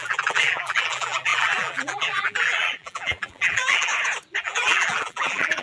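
Caged laughingthrush calling: harsh, chattering calls in repeated loud bursts, each under a second long, with a few quick whistled notes among them.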